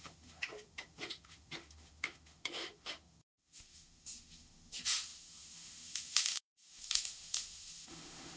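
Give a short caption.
Tadka of cumin seeds and dried red chillies crackling and spitting in hot oil in a pan.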